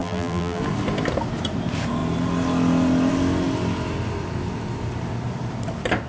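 A car engine running, rising in pitch and loudness to a peak about two and a half seconds in and then easing off. A sharp click comes near the end.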